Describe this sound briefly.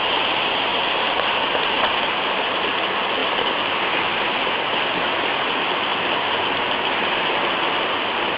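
Märklin HO model trains running on the track: the steady rolling rush of wheels and motors, with no pauses.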